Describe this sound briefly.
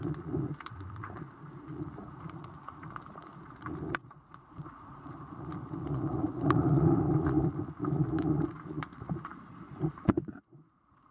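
Muffled water sound recorded underwater through an action camera's waterproof housing.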